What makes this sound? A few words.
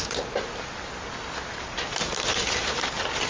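gloves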